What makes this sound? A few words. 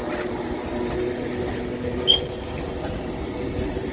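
tram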